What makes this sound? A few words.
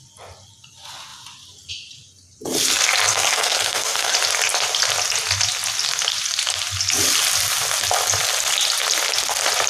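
frying oil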